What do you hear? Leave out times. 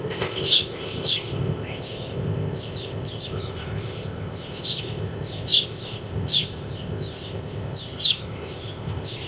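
Sparrows chirping over and over in short, sharp calls. Under them runs a steady low hum.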